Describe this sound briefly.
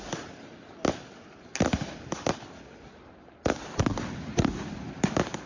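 Fireworks display.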